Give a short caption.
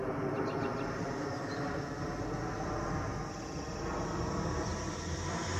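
Steady low rumble of a Boeing 717's twin rear-mounted Rolls-Royce BR715 turbofan engines as the airliner passes overhead.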